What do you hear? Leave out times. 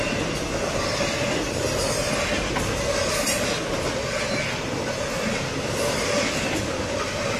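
Freight train cars rolling steadily past, a loud continuous rumble of steel wheels on rail with scattered clicks over the rail joints.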